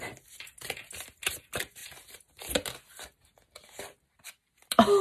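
Tarot cards being handled and drawn from the deck: irregular crisp rustling and light card clicks. Near the end, a voice holds one drawn-out vocal sound.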